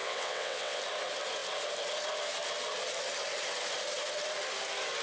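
O-gauge model freight cars rolling past on three-rail track: a steady metallic whir of the wheels, with a humming tone that drops away after the first moment and comes back near the end.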